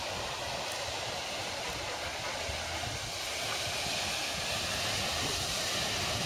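Ocean surf breaking along a rocky beach, a steady rushing hiss that grows slightly louder partway through.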